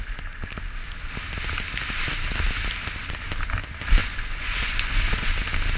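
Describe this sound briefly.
Crackling hiss of a mountain bike being ridden on a wet dirt trail: tyres running over wet dirt and grit, with scattered clicks and knocks.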